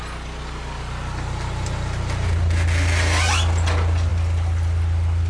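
Narrowboat's diesel engine running steadily, then revved up about two and a half seconds in and held high for about three seconds before easing back. A brief rushing hiss comes partway through the revving.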